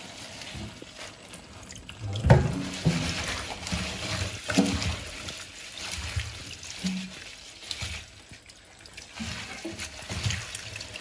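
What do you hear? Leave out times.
Tap water running into a stainless steel sink while hands rinse and rub ivy gourd leaves, with splashing and a few knocks against the sink.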